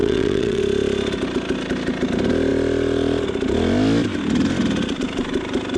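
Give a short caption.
2019 KTM 300 XC single-cylinder two-stroke dirt bike engine, revving up and down again and again as the throttle is worked on a trail.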